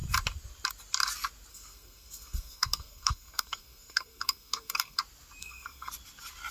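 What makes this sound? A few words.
computer mouse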